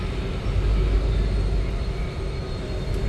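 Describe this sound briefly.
Heavy low vehicle rumble, like a bus engine with traffic around it, with a faint steady hum.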